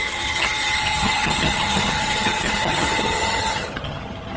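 Electric drive motors and gearboxes of a scale RC bulldozer whining steadily while it works, with a few sharp clicks from its tracks and the sand. The whine cuts off suddenly about four seconds in.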